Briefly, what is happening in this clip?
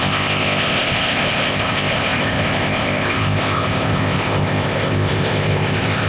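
Diesel engine of a Mercedes-Benz intercity bus idling steadily, with a thin steady whine over the low running sound.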